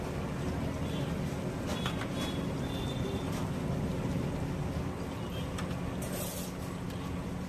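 Anda bhajias (battered boiled eggs) deep-frying in a big kadai of hot oil, bubbling and hissing over a steady low rumble, with a few light clicks of a steel slotted ladle against the pan.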